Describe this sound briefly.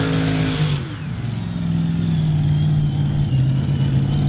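Mini Modified pulling tractor's engine held at raised revs with a steady tone.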